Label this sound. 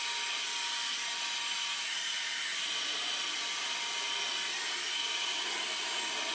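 hair dryer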